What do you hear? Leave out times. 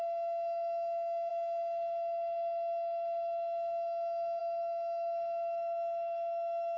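Federal Signal Thunderbeam (RSH-10) outdoor warning siren, with a broken reflector disc, sounding a steady alert tone that holds one pitch.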